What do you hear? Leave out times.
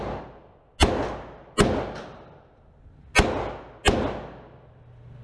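Ruger LCR .357 revolver firing .38 Special +P rounds.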